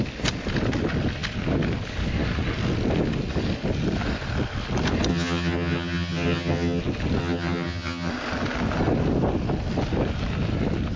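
Wind buffeting the microphone and mountain-bike tyres rolling over a dirt and gravel trail, with occasional sharp clicks and rattles from the bike. The low rumble drops briefly about two-thirds of the way through.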